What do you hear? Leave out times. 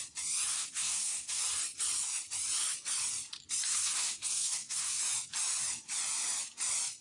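Aerosol can of clear satin topcoat spraying in short hissing bursts: one brief burst, a pause.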